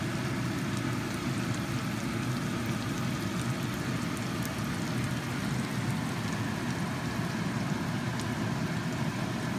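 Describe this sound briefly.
Chicken pieces in a thick soy and chilli sauce simmering in a wok, the sauce bubbling and sizzling steadily with many small pops. A steady low rumble runs underneath.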